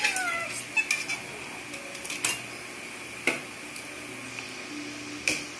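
Cutlery clinking against plates and bowls at a meal: a handful of sharp clicks about a second apart, over a steady high-pitched background tone.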